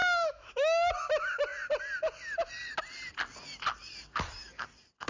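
A high-pitched cackling laugh: a long shrill falling cry, then a quick run of short 'ha's about four a second, trailing off into short breathy gasps.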